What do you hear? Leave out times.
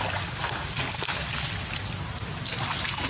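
Monkeys splashing and sloshing through shallow water in three short spells, over a steady low rumble.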